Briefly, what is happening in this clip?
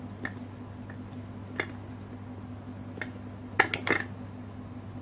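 Low steady hum from the guitar rig with the playing stopped. Scattered small clicks come from a hand handling the pedals.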